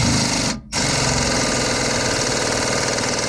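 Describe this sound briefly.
Ratchet and socket working a nut on a truck's drag link.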